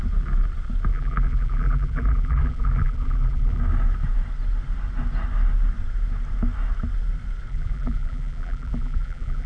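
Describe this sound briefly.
Kayak moving across calm water, with a low rumble of wind buffeting the camera microphone.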